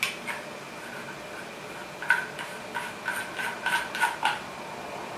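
Light metallic clicks from the fold-out aluminium legs of a monopod's support foot being handled and folded: two near the start, then a run of about three clicks a second for a couple of seconds.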